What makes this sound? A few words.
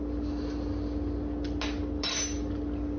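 dishes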